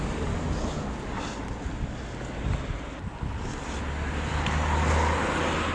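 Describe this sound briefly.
Mountain bike rolling over paving stones with a few light clicks and rattles, while road traffic swells alongside.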